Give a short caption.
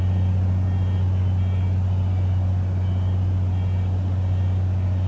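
Leonardo AW139 helicopter's twin turboshaft engines running on the ground during an engine run: a steady deep drone with a faint high-pitched whine above it.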